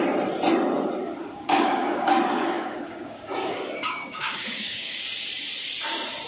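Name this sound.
air brake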